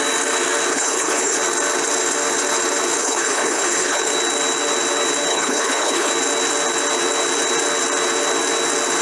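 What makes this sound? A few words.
lathe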